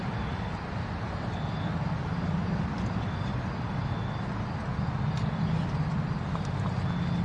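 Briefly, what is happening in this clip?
Diesel locomotive engine running with a steady low rumble that slowly grows louder.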